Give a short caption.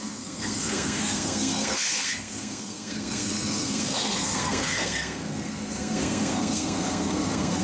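Factory machinery noise from a robot-loaded Leifeld metal spinning machine cell: several short hissing bursts over a constant mechanical din.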